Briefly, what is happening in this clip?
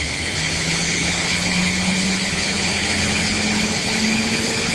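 Bell 429 twin-turbine helicopter spooling up: a steady high whine over lower tones that climb slowly and evenly in pitch as the engines and rotor gather speed.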